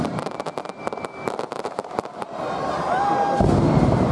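Fireworks display: a rapid crackle of many sharp small pops for the first two and a half seconds, then a deep boom about three and a half seconds in.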